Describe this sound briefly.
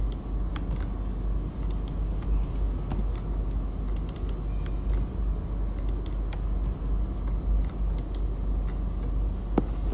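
Typing on a computer keyboard.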